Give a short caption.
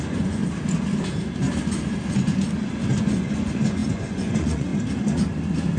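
Empty freight flatcars rolling past close by: a steady rumble with continual clicking and clattering of the wheels on the rails.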